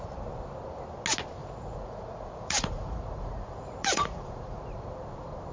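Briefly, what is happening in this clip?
Four suppressed shots from a Beretta 92FS 9mm pistol fitted with a CGS Group Kraken 9 suppressor, firing 165-grain subsonic ammunition.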